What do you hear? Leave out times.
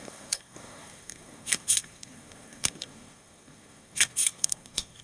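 Heritage Arms Rough Rider .22 single-action revolver's action being worked by hand: a string of sharp metallic clicks from the hammer and cylinder, coming at irregular intervals, often in quick pairs.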